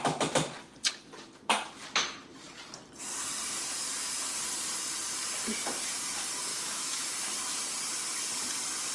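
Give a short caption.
Scattered light clicks and knocks.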